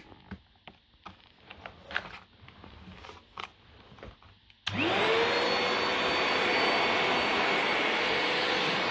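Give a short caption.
Scattered clicks and knocks of a Soteco commercial tub vacuum cleaner's filter and motor head being handled and fitted.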